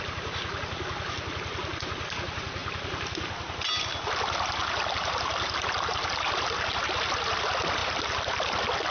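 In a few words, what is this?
stream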